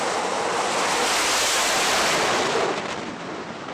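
EA-18G Growler's twin GE F414 turbofan engines at full power during a catapult launch off a carrier deck: a loud, even jet rush that is loudest around two seconds in and falls away in the last second as the jet climbs off.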